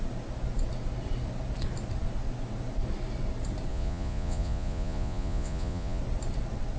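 A few faint computer mouse clicks, scattered and separate, over a steady low electrical hum.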